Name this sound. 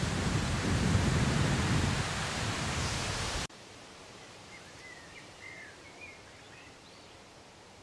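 wind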